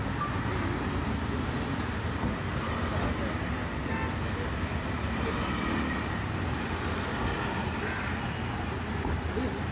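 Steady street traffic noise: vehicle engines running and passing, with voices in the background.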